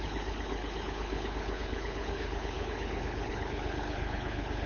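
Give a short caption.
1966 Massey Ferguson 135 tractor engine idling steadily, with an even, rapid firing beat.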